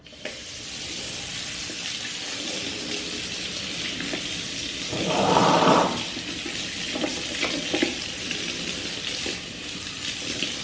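Kitchen sink tap running steadily, starting about half a second in. About five and a half seconds in comes a louder, lower sound lasting about a second, and a few small knocks follow later.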